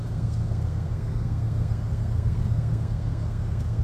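Steady low rumble of running machinery, unchanging throughout, with a few faint ticks near the start and near the end.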